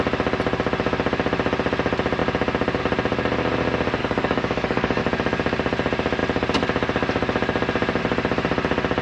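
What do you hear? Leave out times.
Boat engine running steadily at an even pitch, with a rapid, regular pulse.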